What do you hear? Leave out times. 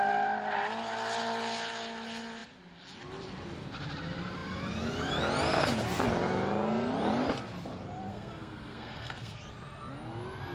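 Subaru Impreza drift car's engine revving up and down hard as it slides, with tyres squealing and hissing.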